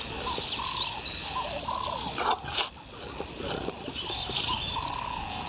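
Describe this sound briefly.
African lions growling as they feed on a zebra carcass, with a few louder rough snarls. Behind them birds chirp repeatedly over a steady high insect drone.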